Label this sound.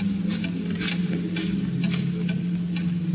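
clock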